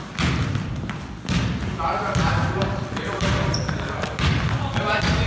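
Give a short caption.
Pickup basketball game on a hardwood court: the ball thuds as it is dribbled and bounced, sneakers give short high squeaks, and players' voices come and go.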